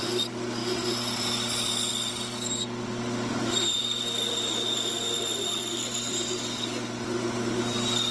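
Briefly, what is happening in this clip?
Bandsaw running with a steady motor hum while its blade cuts a curved profile through a block of poplar. A high whine comes and goes with each pass of the blade through the wood.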